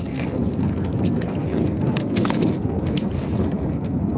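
Steady wind rumble on the microphone and water slapping the hull of a small boat, with a few sharp knocks about two to three seconds in as a hooked conger eel thrashes at the gunwale.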